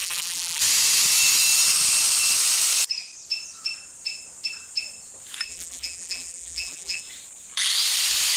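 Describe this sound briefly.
A stiff brass wire brush scrubbing rust off a cast-iron charcoal iron in water, in quick steady strokes.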